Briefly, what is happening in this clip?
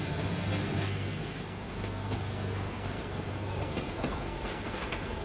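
Arriva Spurt (Stadler GTW) diesel multiple unit running past and away along the track.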